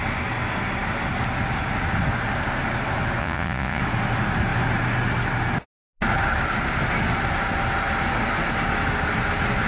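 Diesel railcar (Tenryū Hamanako Railway TH2100 series) running steadily at idle while it turns on a railway turntable. The sound cuts out for a moment about five and a half seconds in.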